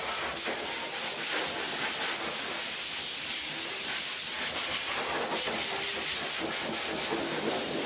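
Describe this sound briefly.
High-velocity pet dryer blowing air from its hose nozzle into a wet dog's coat: a loud, steady rushing hiss.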